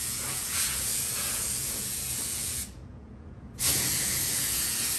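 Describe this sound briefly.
Gravity-feed paint spray gun hissing steadily as it sprays colour onto the inside of a truck cab, over a faint low steady hum.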